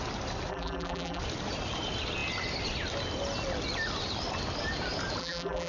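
Nature ambience track: a steady rush of running water with scattered short bird chirps and calls over it.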